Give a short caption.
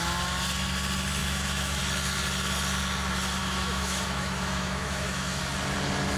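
Aerolite 103 ultralight's engine and propeller running, the pitch rising and falling with throttle changes.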